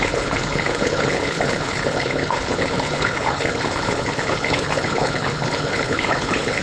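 Pot of chicken in tomato sauce bubbling steadily at the boil, with many small pops.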